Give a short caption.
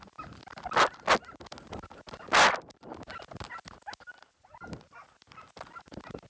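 Hare-hunting hounds yelping and baying in repeated short, high-pitched cries. Three loud rushes of noise cut across them.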